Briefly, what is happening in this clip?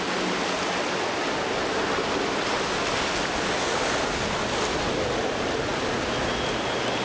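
Rough ocean surf and rushing, churning water with wind on the microphone, and the outboard motors of center-console boats running through the waves.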